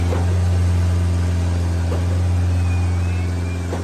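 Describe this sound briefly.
Schwing SP305 trailer concrete pump running during a hydraulic pressure test. Its engine hums steadily.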